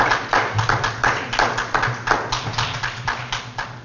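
Sparse applause from a small group: a few people clapping unevenly, thinning out and stopping near the end.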